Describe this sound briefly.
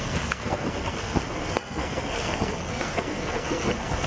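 Pool water splashing and churning as a swimmer swims front crawl, arms and kicks breaking the surface in a steady wash of irregular splashes.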